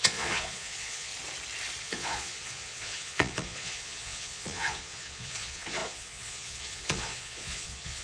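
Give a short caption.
Chunks of meat and diced onion sizzling in a nonstick frying pan while a wooden spatula stirs and scrapes them, with scattered knocks of the spatula against the pan.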